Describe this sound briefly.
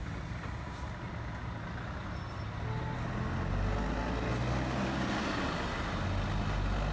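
Heavy diesel trucks pulling through an intersection, with deep engine rumble and the engine note rising and falling through gear changes.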